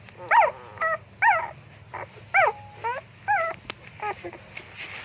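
Young puppies whimpering: a string of short, high cries that rise and fall in pitch, about one a second.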